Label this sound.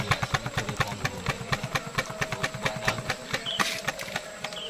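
motorcycle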